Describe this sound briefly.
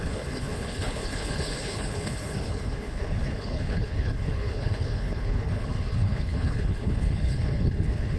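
Green China Railway 25G-type passenger coaches rolling past close by, their steel wheels running on the rails in a steady rumble.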